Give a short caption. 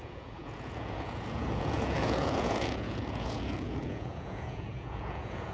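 Military jet making a pass over the airfield.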